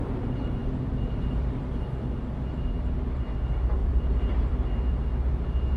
中華路, Dayuan Dist., Taoyuan City - Basketball court
The sound of construction, The plane flew through, traffic sound, bird, Zoom H2n MS+XY
Taoyuan City, Taiwan, 18 August